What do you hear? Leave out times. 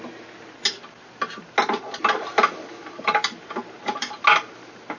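Light metal-on-metal taps of a hammer on a pin punch, driving a stuck part out of an old Singer sewing machine head. The taps come in scattered groups.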